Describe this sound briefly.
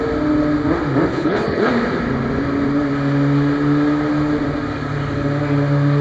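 Motorcycle engine running at a steady cruise, its pitch drifting slowly up and down.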